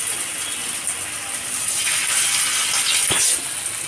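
Battered paneer skewers deep-frying in hot oil: a steady sizzle that grows louder about two seconds in, with one sharp tap about three and a half seconds in.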